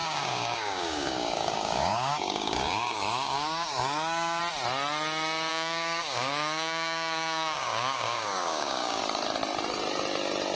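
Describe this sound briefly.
Stihl MS 382 two-stroke chainsaw cutting a mahogany trunk, its engine revved up and let back down again and again in runs of quick throttle bursts, with steadier stretches between.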